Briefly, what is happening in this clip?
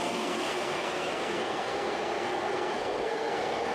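Tobu 50050 series electric commuter train accelerating away from a subway platform: the whine of its Hitachi IGBT-VVVF inverter rises in pitch over the running noise of the wheels as the cars pass.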